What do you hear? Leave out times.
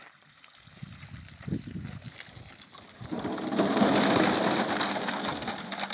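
A wheelbarrow load of black, water-filled plastic shade balls being tipped into a lined pond.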